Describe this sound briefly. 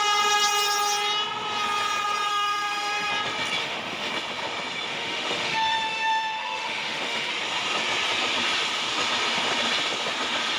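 A WAP7 electric locomotive's horn sounds loud as it passes at speed.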